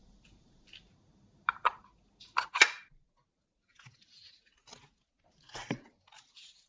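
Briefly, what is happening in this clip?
Close-up food-preparation handling sounds from gloved hands working dough, a plastic pastry mold and foil.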